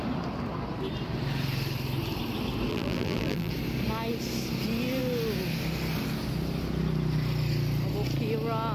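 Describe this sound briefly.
Road traffic passing along the street.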